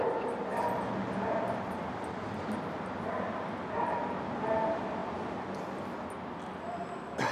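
Several small dogs yipping and barking in short calls, with a sharp knock near the end.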